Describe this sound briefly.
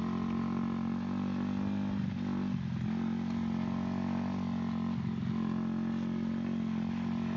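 Yamaha Sniper 150's single-cylinder four-stroke engine held at steady revs as the motorcycle circles in tight banking turns, with a few brief dips in the engine note.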